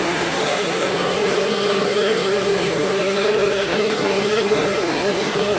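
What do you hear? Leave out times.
Pumps and electric motors of an HDPE pipe extrusion line running.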